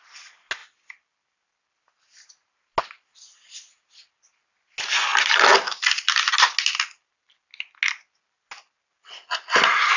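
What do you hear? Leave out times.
Cardboard packaging inserts being handled.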